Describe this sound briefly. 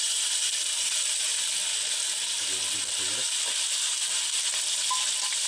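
Canned sardines in tomato sauce and sliced onion sizzling steadily as they fry in a hot wok, with a metal spatula knocking and scraping against the pan now and then.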